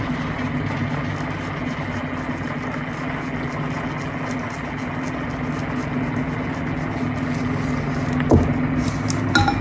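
Steady low machine hum under the faint rattle of fine glitter being shaken from its container over a tumbler. A sharp knock comes about three-quarters of the way through, and a lighter one about a second later.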